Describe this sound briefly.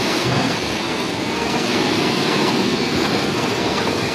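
Rotary veneer peeling lathes and other plywood mill machinery running.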